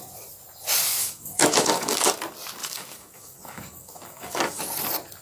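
Loose wooden boards and plywood offcuts knocking and clattering as they are handled: a short scrape about half a second in, then a quick run of sharp wooden knocks, the loudest part, and a few more knocks near the end.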